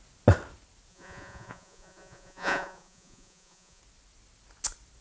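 A man breathing audibly in a pause between sentences: a faint breath, then a stronger breath about two and a half seconds in. A sharp click about half a second in is the loudest sound, and a shorter click comes near the end.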